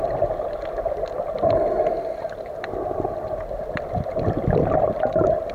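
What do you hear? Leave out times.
Underwater sound of scuba exhalations.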